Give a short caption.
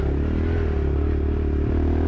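Dirt bike engine running steadily as the bike is ridden along a trail.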